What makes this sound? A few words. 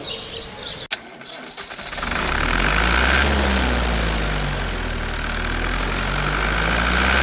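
engine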